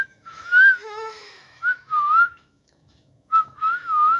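Several short warbling whistles, each wavering up and down in pitch, in bursts of about half a second to a second with short gaps between them. A brief lower, voice-like note sounds about a second in.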